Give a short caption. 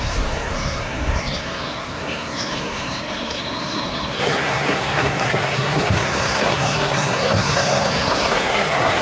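Shallow stream running over stones.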